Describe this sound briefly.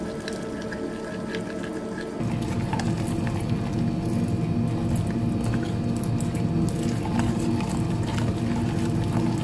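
Thick gram-flour batter being beaten with a spoon in a bowl: continuous wet squishing and slapping, over a steady low hum.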